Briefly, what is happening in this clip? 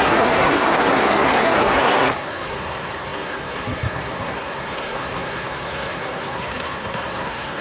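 A river rushing over rocks.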